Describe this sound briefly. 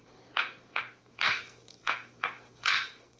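A round hammerstone knapping the edge of a block of Onondaga chert.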